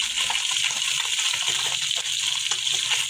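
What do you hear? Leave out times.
Small tengra fish sizzling as they fry in oil in a frying pan: a steady hiss with continual crackles.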